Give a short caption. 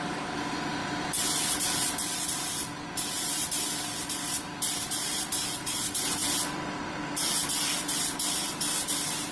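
DeVilbiss GTi Pro gravity-fed air spray gun hissing as it sprays 2-pack base coat paint, in long passes that stop and start.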